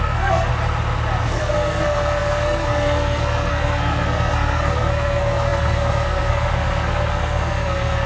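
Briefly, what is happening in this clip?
A truck's engine idling steadily beside the car-hauler trailer.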